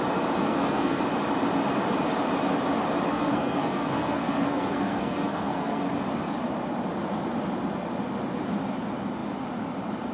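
Freight train of open wagons rolling through the station with a steady rumble of wheels on rails, easing off gradually in the second half.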